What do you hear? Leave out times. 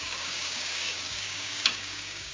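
Cubes of raw beef sizzling as they go into a hot enamel pan of fried spice paste and are stirred with a spatula.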